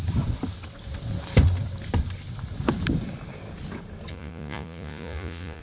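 Wind rumbling on the microphone aboard a small fishing boat, with several short knocks and clunks, the loudest about one and a half seconds in.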